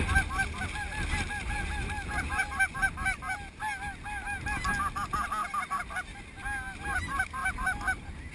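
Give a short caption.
A large flock of snow geese calling: a dense chorus of many overlapping short, high honks.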